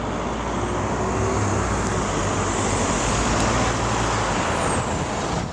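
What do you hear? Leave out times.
Road traffic passing, with a heavy vehicle's engine pulling away and climbing in pitch.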